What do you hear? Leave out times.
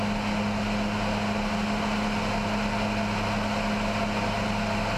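Aerotrek A220 light aircraft in cruise flight: its engine and propeller make an unbroken low drone with a steady rush of air over it, with no change in power.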